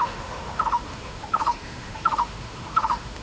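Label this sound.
animal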